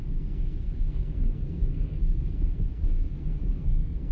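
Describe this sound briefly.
Loud, steady rumble inside a moving car on a rain-soaked road: engine and tyre noise mixed with rain hitting the car.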